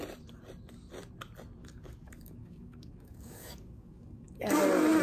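Cheetos being crunched and chewed close to the microphone: a run of small crisp crunches. About four seconds in comes a short, loud wordless vocal sound lasting under a second.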